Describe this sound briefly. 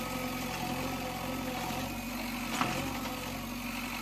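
JCB 3DX Xpert backhoe loader's 49 hp diesel engine running steadily while the backhoe digs.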